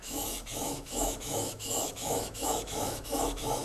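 Steel chisel, held in a honing guide, being rubbed back and forth on a wet water stone of about 800 grit: a gritty scraping in quick, even strokes, about three or four a second. The stone's slurry is grinding the coarse scratches on the bevel down to a finer set.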